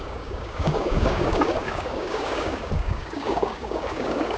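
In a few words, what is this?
sea waves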